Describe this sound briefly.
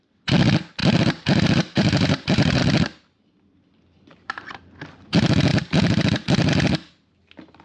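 Impact wrench hammering the nut onto an alternator pulley in short rapid bursts: a single blip, a run of about five bursts.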